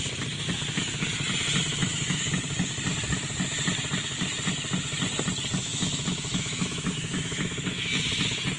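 A small engine running steadily, an even low throb of about four or five pulses a second under a constant hiss.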